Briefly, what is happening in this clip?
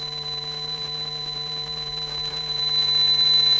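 Electromagnetic hum of a wifi router picked up by a phone pickup coil: a steady electrical buzz made of several fixed tones, with a high whine on top.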